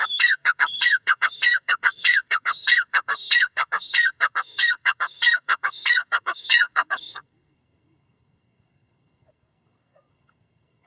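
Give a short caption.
Grey francolin calling.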